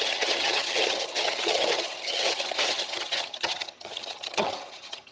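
Aluminium foil (tin foil) crinkling and crumpling as it is folded and wrapped around a whole fish, a dense crackly rustle that tapers off about four seconds in, with a couple of soft knocks near the end.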